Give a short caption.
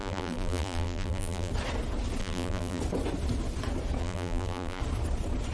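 Steady low background rumble with a few scattered knocks and clicks.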